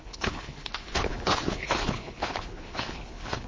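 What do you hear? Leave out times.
Footsteps of a hiker walking quickly downhill on a leaf-covered dirt and stone trail, an irregular run of crunching steps.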